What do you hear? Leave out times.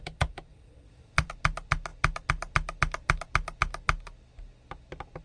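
Typing on a stock Skyloong GK75 mechanical keyboard with Glacier Silver switches and PBT OEM dye-sub keycaps.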